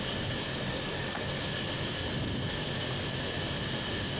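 Steady cockpit noise of an Airbus A321neo on final approach with flaps fully extended: an even rush of airflow and air conditioning with a faint steady whine. A light click sounds about a second in and another near the end.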